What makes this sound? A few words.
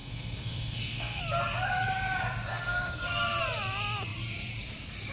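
rooster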